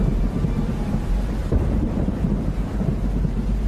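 Thunder rumbling over steady heavy rain.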